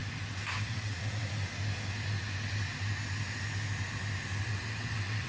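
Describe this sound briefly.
Glassblowing bench torch burning steadily over a low hum.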